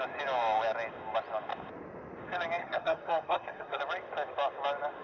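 Air traffic control radio voices heard through an air band scanner, thin and narrow-sounding, talking almost without pause. Faint aircraft noise sits underneath.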